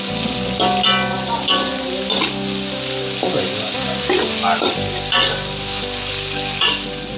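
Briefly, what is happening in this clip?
Durian flowers stir-frying in a metal wok, sizzling, while a metal spatula scrapes and knocks against the pan in irregular sharp clacks.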